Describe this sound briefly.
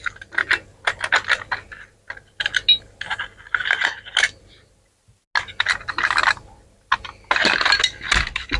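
AA batteries clicking and rattling into the plastic battery compartment of a small toy sewing machine, in irregular bursts of sharp clicks and clatter with short pauses between them.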